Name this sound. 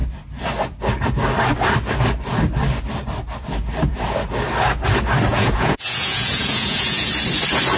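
steam cleaner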